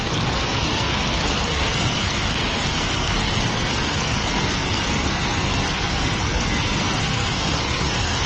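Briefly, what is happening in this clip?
Water of Stainforth Force on the River Ribble rushing steadily over limestone ledges and through rapids, a continuous unbroken wash of sound.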